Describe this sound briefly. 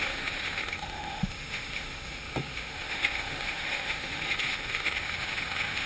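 Fishing trawler's engine running steadily while the trawl net is hauled up alongside, with water splashing against the hull. A few sharp knocks.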